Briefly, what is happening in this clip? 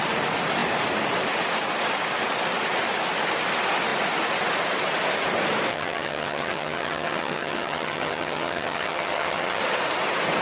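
Heavy hail and rain pelting down, a dense steady hiss of hailstones and raindrops striking roofs, the ground and a window.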